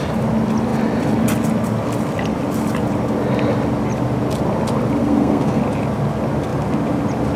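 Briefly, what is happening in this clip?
A vehicle engine hums steadily in the distance under general outdoor noise.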